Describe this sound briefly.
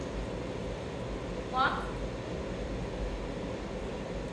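Steady low room hum, broken by a few short high-pitched vocal sounds.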